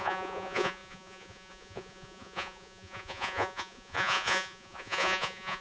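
Makeup containers clicking and knocking as they are picked up and handled: a string of separate short clicks, closer together in the second half.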